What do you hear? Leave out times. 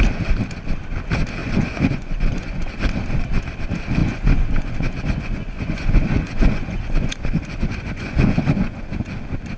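Electric bike ridden over a rough dirt trail and grass: a steady high whine from its rear hub motor runs over a constant rattle and knocking of the bike over bumps, with louder jolts now and then and wind on the microphone.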